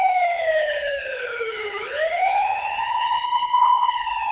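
A siren wailing: its pitch falls slowly for about two seconds, sweeps back up over the next two, then begins to fall again.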